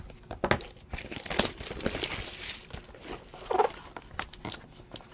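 Packaging crinkling and tearing as a sealed hobby box of football trading cards is opened by hand. A sharp tearing burst comes right at the start, followed by rustling and light clicks of cardboard and wrapper as the contents are pulled out.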